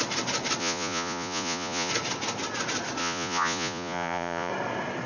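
Dried parsley being sprinkled from its container over a bowl of food: a quick, even rasping rattle of about seven strokes a second, stopping about four seconds in.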